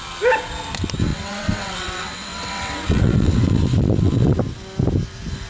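Electric motor and propeller of a balsa 3D aerobatic RC airplane whining in flight overhead, its pitch gliding as the throttle changes. In the second half, loud rough rushing bursts of noise cover it for a couple of seconds.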